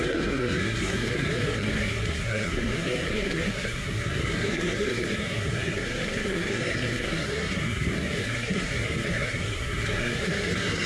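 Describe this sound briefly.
Yamaha motor scooter running at low speed, a steady low rumble throughout.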